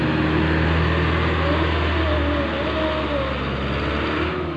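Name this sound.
dump truck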